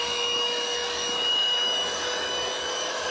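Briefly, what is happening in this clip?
Small 12-volt electric air pump, powered from a cigarette-lighter socket, running steadily with a high whine as it inflates an air-mattress support.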